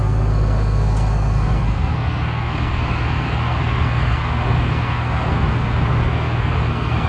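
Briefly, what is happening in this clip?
John Deere tractor's diesel engine running steadily under load, working with a pull-type forage harvester chopping alfalfa.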